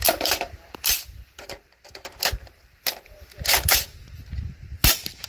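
A suppressed 300 Blackout AR-15 firing 200-grain subsonic rounds that are not cycling the action: a string of sharp metallic clicks and clacks as the rifle is fired and worked by hand. The loudest is a single deep crack about five seconds in.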